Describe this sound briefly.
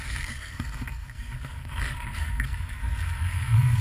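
Wind rushing over the camera microphone and a snowboard sliding and scraping over snow as it rides downhill.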